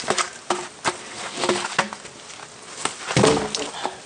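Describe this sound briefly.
A dog digging in loose forest soil, scratching and scattering dirt.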